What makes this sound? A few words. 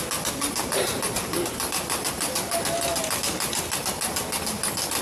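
clacking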